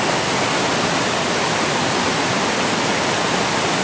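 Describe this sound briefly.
Forest stream flowing and splashing over rocks and small cascades in a steady, even rush of water.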